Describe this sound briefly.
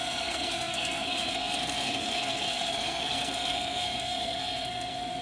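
Hankook PROTEC-9NC CNC lathe running as it turns a stainless steel roll: a steady whine over even machine noise.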